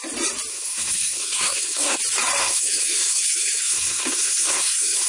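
Sliced onions sizzling in hot oil in a non-stick pan, with a spatula scraping and stirring them through the oil in short strokes. The sizzle grows louder after about a second.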